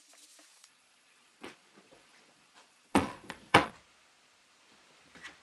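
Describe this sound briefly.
A DeWalt cordless drill is taken out of its hard plastic case with a series of knocks and clatters.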